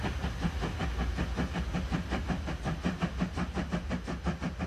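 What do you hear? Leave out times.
Steam locomotive working hard at the head of a freight train, its exhaust beating rapidly and rhythmically.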